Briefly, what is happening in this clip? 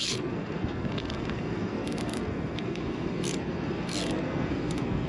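Spinning reel being cranked to retrieve line, its gears turning with scattered short clicks and scrapes over a steady low rumble.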